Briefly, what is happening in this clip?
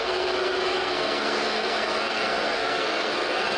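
Radio-controlled model tractor driving on gravel.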